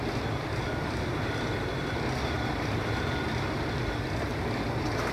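Steady low rumble and hum of a river cruise motor ship's machinery, heard from inside the ship, with a faint thin whine above it.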